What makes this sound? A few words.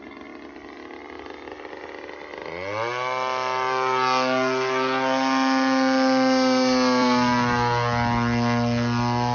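aircraft engine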